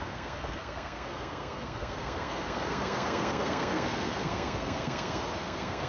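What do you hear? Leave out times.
Sea surf washing against a rocky shore, rising and falling in slow swells, with wind buffeting the microphone.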